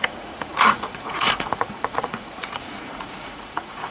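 Light plastic clicks and taps of LEGO pieces being handled as the crane hook and the mini quad are fitted together, with two louder clacks about one and one and a half seconds in.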